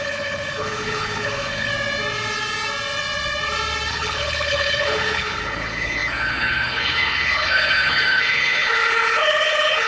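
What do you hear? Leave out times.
Two-tone sirens (Martinshorn) of several fire engines sounding at once and out of step, each alternating between two pitches. The low diesel rumble of a passing fire truck sits under them in the first part.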